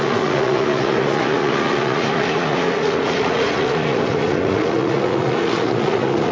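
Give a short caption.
A field of dirt-track modified race cars with V8 engines running at speed around the oval. Several engines overlap in one loud, continuous sound whose pitch wavers up and down as the cars work through the turns and straights.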